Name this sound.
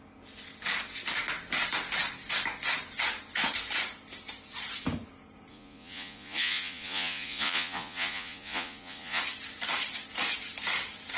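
spice grinder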